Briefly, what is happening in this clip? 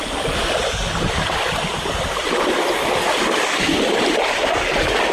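Wind buffeting the microphone in irregular gusts over small waves washing against a rocky shoreline, with water splashing as a hooked carp is netted and lifted from the shallows.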